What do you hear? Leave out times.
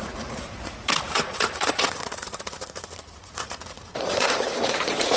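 Skateboard wheels rolling on pavement.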